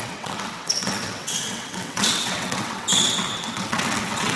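Basketballs being dribbled on a gym floor, an irregular patter of bounces, with a few short high squeaks.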